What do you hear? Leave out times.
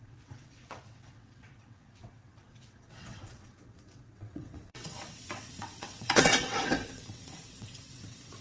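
Soup bubbling in a stainless steel pot while a spoon stirs it and taps against the pot.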